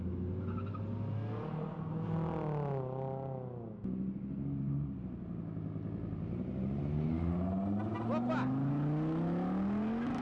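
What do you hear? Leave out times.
A car engine revving and accelerating hard.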